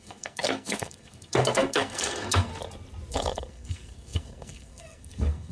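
Hands working raw chicken skin through potato starch on a metal tray: irregular wet slaps, rustles and light knocks against the tray, loudest about one and a half seconds in.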